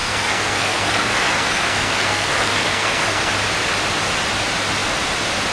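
Steady hiss with a low hum beneath it: background room and recording noise, with no distinct events.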